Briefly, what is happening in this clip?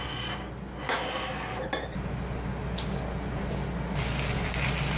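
Kitchenware being handled over a steady low hum.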